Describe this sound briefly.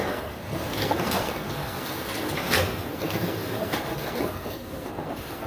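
Slot.it Jaguar XJR10 slot car running laps on a plastic Carrera track: the small electric motor whirs and the chassis scrapes along the track surface, swelling as the car passes.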